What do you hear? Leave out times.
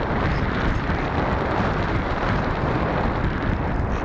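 Loud, steady rush of air buffeting the microphone of a camera mounted on a PZ Radian sailplane in flight, driven by high winds at altitude.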